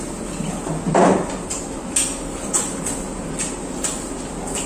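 Egg rolls being eaten from their paper wrappers: scattered short crinkles and clicks of the paper and mouth sounds of chewing, with one louder dull thud about a second in.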